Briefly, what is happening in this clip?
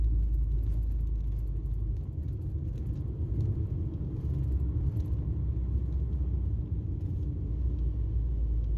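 Mercedes-Benz 2436 coach's diesel engine running under way, heard inside the passenger cabin as a deep rumble.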